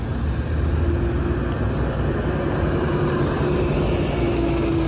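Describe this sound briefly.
Diesel engines of New Flyer transit buses running as the buses move through a station loop, with birds chirping over the rumble.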